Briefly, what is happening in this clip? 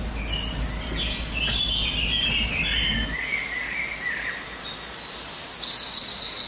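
Birds chirping repeatedly in short calls.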